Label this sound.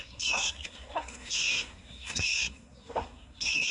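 bird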